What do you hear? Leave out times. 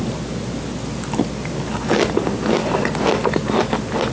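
Close-miked eating sounds: wet chewing and sticky mouth clicks while spooning up whipped cream with strawberries, in an irregular run of sharp clicks.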